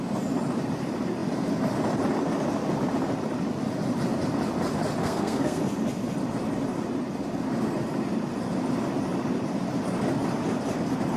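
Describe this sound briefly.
Container freight train's wagons rolling past close by: a steady rumble and clatter of wheels on rail.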